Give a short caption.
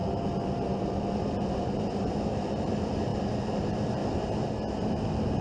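Formula Ford 1600 race car's four-cylinder engine heard from the cockpit, running hard at high revs with a mostly steady pitch.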